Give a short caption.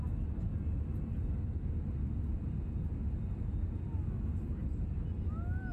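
Airliner cabin noise in flight: the steady low rumble of the engines and the airflow over the fuselage, heard from a seat by the wing.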